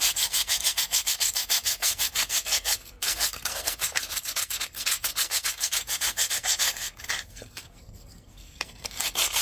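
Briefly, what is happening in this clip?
80-grit sandpaper rubbed briskly back and forth by hand over wooden knife scales, rough-shaping the handle. The strokes come rapidly and evenly, with a few short pauses.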